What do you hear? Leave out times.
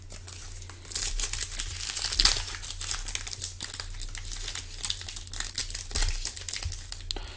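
Hands crinkling and tearing open the clear plastic wrapper of a basketball card pack.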